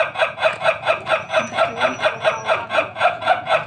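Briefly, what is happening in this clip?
Ayam ketawa (laughing chicken) rooster crowing.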